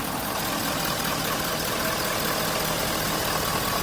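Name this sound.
diesel engine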